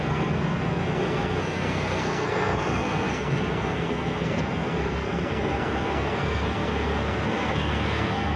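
Steady engine and road noise heard from a moving motorcycle in city traffic, with a rush of wind over the microphone.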